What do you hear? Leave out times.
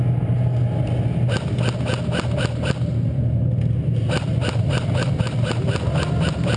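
A steady low mechanical hum.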